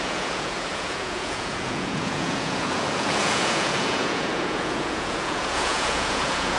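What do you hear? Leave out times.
Ocean surf.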